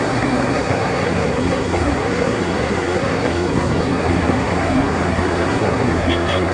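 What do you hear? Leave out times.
Heavy diesel engines of a tractor and a loaded Volvo truck running steadily under load while the truck is pulled out of boggy ground.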